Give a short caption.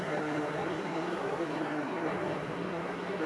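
Steady engine drone.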